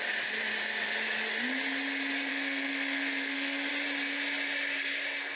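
NutriBullet RX blender motor running steadily, blending a milky nut-milk mix. Its hum rises slightly in pitch about one and a half seconds in, then holds steady.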